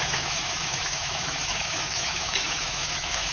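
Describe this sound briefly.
Chopped onion and freshly added tomato sizzling in hot oil in a kadhai: a steady, even hiss.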